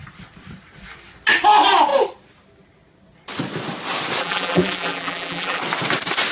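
A baby laughing in one short burst about one and a half seconds in. From about three and a half seconds in, a steady noisy room sound with scattered knocks and clicks follows.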